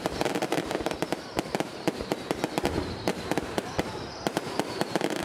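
Aerial fireworks bursting at close range: a dense, irregular run of sharp bangs and crackles, several a second, without a break.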